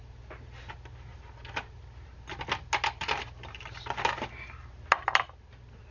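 Screwdriver and reel parts being handled and set down on a wooden workbench during reassembly of a spinning reel: a run of light clicks and clatter, loudest in two sharp clicks a little after five seconds in.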